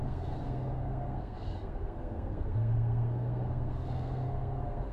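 Engine and road noise inside a moving minivan's cabin: a steady low hum over tyre rumble, dropping out for about a second midway and then returning.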